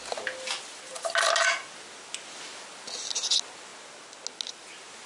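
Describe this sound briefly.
Ratchet wrench clicking in short runs as the oil drain plug is tightened into the sump, with a few single ticks.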